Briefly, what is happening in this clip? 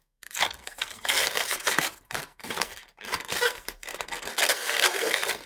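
Long latex modelling balloon (260Q) rubbing and crackling against itself and the hands as it is twisted and locked into a balloon animal. The sound comes and goes.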